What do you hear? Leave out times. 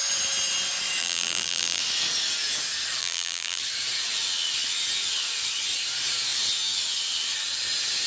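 Angle grinder with a cut-off disc cutting through a Kawasaki Ninja R motorcycle frame: continuous metal grinding over a motor whine that wavers as the disc bites.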